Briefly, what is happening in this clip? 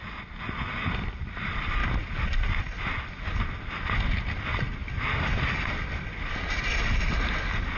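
Rossignol S7 powder skis carving and scraping down firm snow on a gated race course, with a steady rush of wind over the body-mounted microphone.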